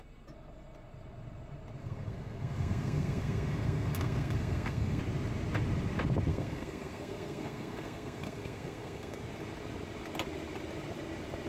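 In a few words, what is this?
car blower fan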